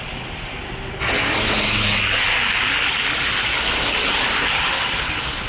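A loud, even rushing noise starts abruptly about a second in, swells, then slowly fades.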